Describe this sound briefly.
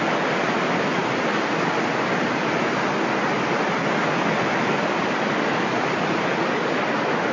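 Mountain stream rushing over rocks, a steady rush of water swollen after heavy rain.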